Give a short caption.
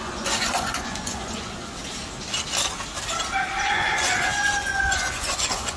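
A rooster crowing faintly.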